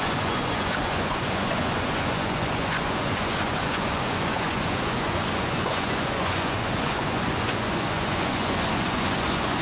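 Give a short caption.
Steady hiss of rushing water.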